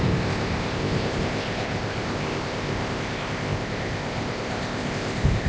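Steady rushing of wind and water, with a low, uneven wind rumble on the microphone.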